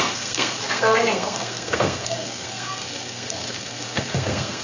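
Green curry paste sizzling in oil in a frying pan, a steady hiss, with a few sharp clicks and knocks.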